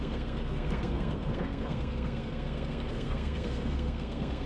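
Grapple truck's engine running steadily while the hydraulic grapple works into an oak stump's root ball, with rattling from the boom and grapple and a few sharp knocks about a second in.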